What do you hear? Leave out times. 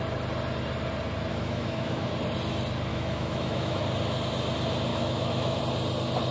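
Norfolk Southern diesel locomotives running past at close range.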